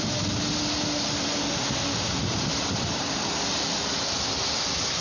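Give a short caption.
Heavy trucks passing on a wet highway: a steady hiss of tyres through water on the road, with a faint hum of their engines underneath and wind on the microphone.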